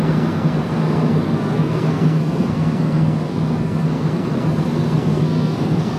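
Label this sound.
station ambience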